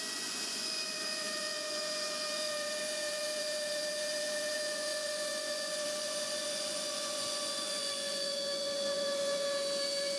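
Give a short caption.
Seawind-X model plane's electric ducted fan starting up and running at part throttle with a steady whine.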